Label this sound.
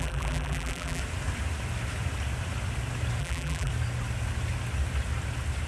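rain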